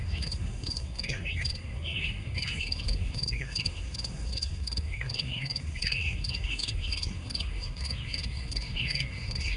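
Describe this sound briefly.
Nature ambience: insects chirping in an even, rapid pulse, with birds calling in many short chirps over a low background noise.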